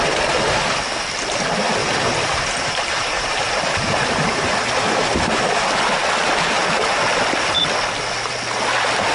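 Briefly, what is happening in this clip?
African elephants swimming, water sloshing and splashing faintly, with a few brief louder splashes spread through the stretch.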